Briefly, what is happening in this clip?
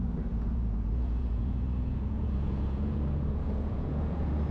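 Steady road-traffic noise: a continuous low engine hum with the even rush of tyres on the road.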